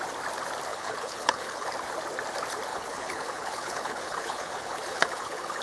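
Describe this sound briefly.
River water rushing steadily over rocks, with a few sharp clicks standing out now and then.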